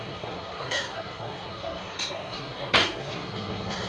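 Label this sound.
clicks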